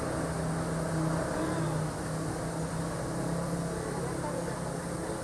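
A steady mechanical hum, like a motor running at a constant speed, under a dense bed of background voices.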